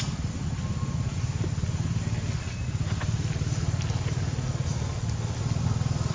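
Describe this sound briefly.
A steady low engine drone.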